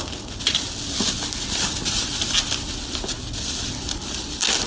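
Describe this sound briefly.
Packaging being handled and unwrapped: irregular crinkling and rustling.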